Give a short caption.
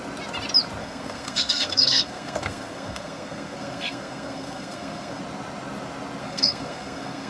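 Zebra finches giving short nasal beeping calls now and then over a steady hum, with a few sharp wooden knocks as the wooden nest box is handled.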